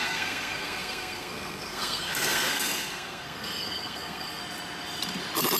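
Steady factory machinery noise with high squealing tones. About five and a half seconds in, a handheld power driver rattles loudly for about a second as it tightens a fastener while assembling a red cast valve.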